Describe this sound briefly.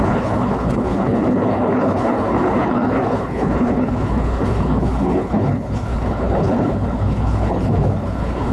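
Electric multiple-unit passenger train running at speed, heard from inside the carriage: a steady rumble of wheels on rail with the clickety-clack of the wheels passing over rail joints.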